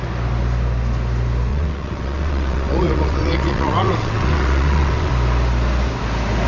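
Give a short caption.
Road traffic noise: a steady low rumble of vehicles on the street, with voices in the background.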